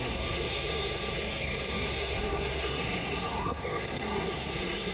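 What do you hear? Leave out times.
Mazak Integrex mill-turn machine cutting under flood coolant: a steady spindle whine over the hiss of coolant spray, its pitch stepping to new speeds several times.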